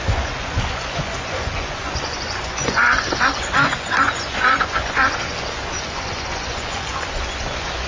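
A bird calling in a quick run of about seven short calls, roughly three a second, starting about two and a half seconds in, over a faint steady background.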